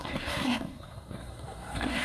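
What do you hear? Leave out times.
Handling noise from a phone being carried by hand while someone walks: irregular rubbing and knocks on the microphone, mixed with footsteps.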